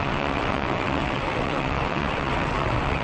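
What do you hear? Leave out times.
Heavy tropical rain pouring down onto wet paving, a steady loud hiss.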